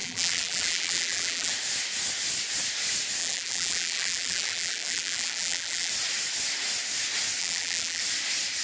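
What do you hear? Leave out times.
Hand sanding of a cement-rendered wall: quick back-and-forth rasping strokes of an abrasive block on the rough plaster, smoothing out its imperfections.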